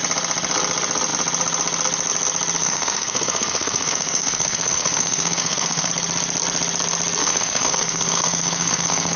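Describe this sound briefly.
Meccano toy steam engine with a vertical boiler running steadily at speed: a rapid, even chuffing clatter from the cylinder and crank, with a steady hiss over it.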